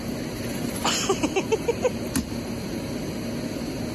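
Steady hum of a central air conditioner's outdoor condenser unit running. About a second in comes a quick run of about seven short squeaky chirps, ending in a sharp click.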